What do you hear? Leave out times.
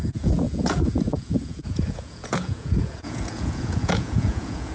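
Stunt scooter wheels rolling over rough asphalt, broken by several sharp clacks as the deck and wheels hit the road when landing flat tricks.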